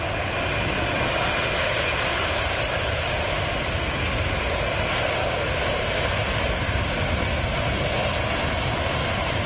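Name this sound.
jet airliner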